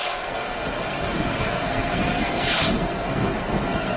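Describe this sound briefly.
GBRf Class 66 diesel locomotive moving slowly as a light engine, its two-stroke V12 diesel engine running with an uneven low pulsing.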